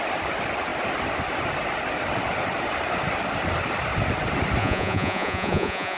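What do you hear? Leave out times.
Steady wash of surf breaking on a sandy shore, with wind gusting on the microphone in irregular low buffets.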